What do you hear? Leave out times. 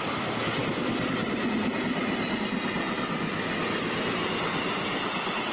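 A JR Freight container train passing close by behind an electric locomotive.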